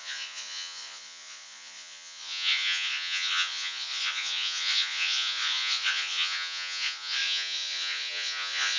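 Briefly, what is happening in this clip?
Eggplant rolls deep-frying in hot oil in a small tabletop deep fryer.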